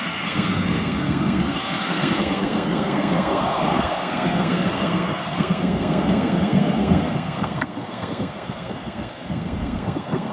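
Twin RB199 turbofan engines of a Panavia Tornado at taxi power as it rolls past: a steady jet rumble with a faint high whine, loudest about six and a half seconds in and easing a little as the jet moves away.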